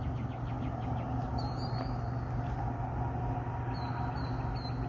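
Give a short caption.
Rural outdoor ambience: insects droning steadily at a high pitch.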